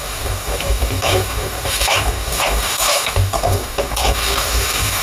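Metal spoon stirring and scraping beef mince around a steel karahi, a few short scrapes at irregular intervals, while the mince is being bhuna-fried with ginger-garlic.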